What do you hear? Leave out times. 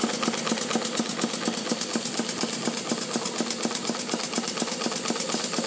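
Model entablature steam engine, steam-fed from a Stuart 3500 boiler, running steadily with a rapid, even clicking and chuffing beat.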